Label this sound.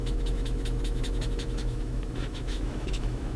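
blending tool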